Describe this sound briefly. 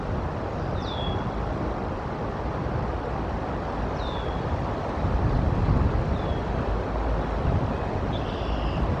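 Gusty wind buffeting the microphone over a steady rush of rain and flowing water.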